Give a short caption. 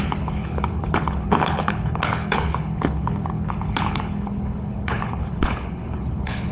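Plastic packaging of toy cars being torn and pulled open by hand: irregular crinkling with many sharp clicks and crackles.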